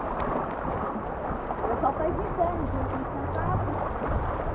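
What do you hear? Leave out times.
Fast, muddy river water rushing steadily past a bamboo raft.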